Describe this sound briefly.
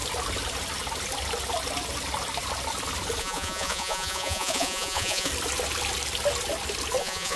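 Small rock garden waterfall.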